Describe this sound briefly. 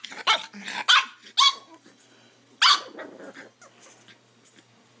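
Pug puppy barking.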